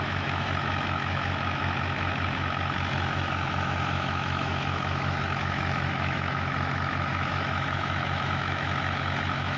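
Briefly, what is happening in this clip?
Ghazi tractor's diesel engine running steadily, driving a wheat thresher, with the thresher running over the engine's beat.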